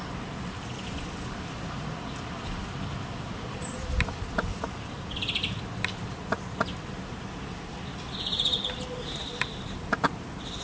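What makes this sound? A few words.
songbird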